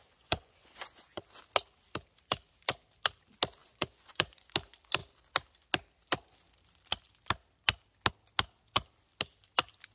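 A hatchet chopping into the top of an old, weathered tree stump, flattening it. The strikes come in a steady run of sharp blows, between two and three a second, with one brief pause about two-thirds of the way through.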